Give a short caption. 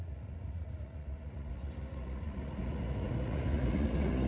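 HŽ series 2044 diesel locomotive running light past.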